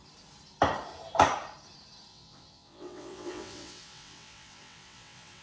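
Chopped onions tipped into a pan of hot cooking oil: two sudden loud hisses of sizzling about half a second apart, then a steady, quieter sizzle.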